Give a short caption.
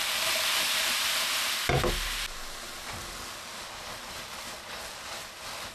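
Quartered champignon mushrooms sizzling in a hot dry frying pan as the pan is shaken to toss them.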